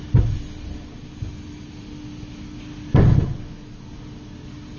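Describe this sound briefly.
Two dull thumps from the aluminium front differential housing of a Polaris Ranger XP 1000 being turned over and set down on a towel-covered wooden bench.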